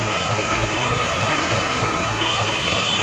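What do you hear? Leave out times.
Steady rumble of rail traffic in a railway yard, with a regular low throb and a faint steady whine over it.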